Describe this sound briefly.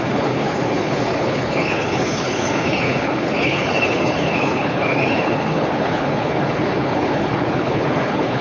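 E5 series Shinkansen train rolling slowly alongside the platform as it pulls in to stop, a steady rumble of wheels and running gear.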